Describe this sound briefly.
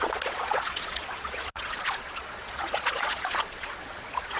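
Shallow rocky stream trickling.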